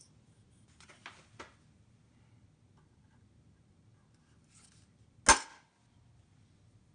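A center punch striking the steel knife tang once with a sharp metallic snap, about three quarters of the way through, dimpling the marked hole spot so the drill bit won't wander. A couple of faint light clicks come earlier.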